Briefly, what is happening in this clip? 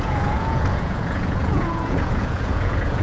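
Car driving, with a steady low rumble of engine and road noise heard from inside the cabin.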